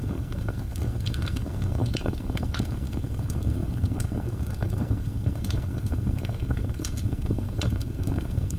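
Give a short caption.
Fireplace fire burning with a steady low rumble and frequent small, sharp crackles at irregular intervals.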